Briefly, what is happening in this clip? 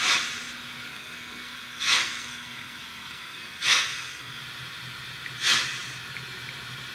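Sound decoder of a Trix 22960 BR 96 Mallet HO model steam locomotive playing slow steam chuffs through its small speaker.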